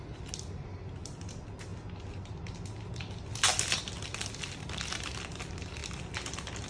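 Clear plastic wrapping on a deck of cards crinkling as it is handled, with a louder burst of crinkling about three and a half seconds in.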